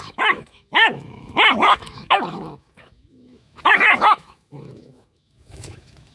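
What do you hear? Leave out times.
Young black-and-tan dog barking angrily: one sharp bark.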